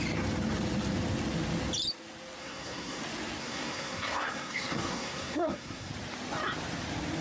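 Mixed flock of parrots pecking seed off a wooden deck, a steady crackle, with a few short squawks and calls from the birds. One call, about one and a half seconds in, is high and rising.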